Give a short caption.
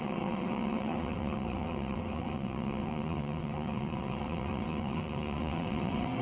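Scania DC09 280 hp Euro 6 diesel engine of a Scania K280UB city bus, heard from inside the passenger cabin, running steadily.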